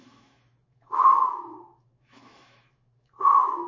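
A man breathing deeply close to a microphone: a faint breath, then a loud one about a second in, then another faint breath and a second loud one near the end.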